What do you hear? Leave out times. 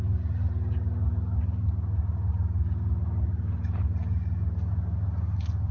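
A 2002 Toyota 4Runner's 3.4-litre V6 engine running low and steady as the SUV crawls down a dirt trail slope, with a few faint clicks.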